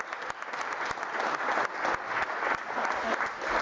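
Small audience applauding, many hands clapping together and growing a little louder toward the end.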